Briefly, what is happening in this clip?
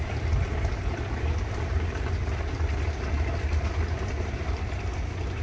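Steady rain falling on a yard and street, with a low rumble underneath and a few sharper drips.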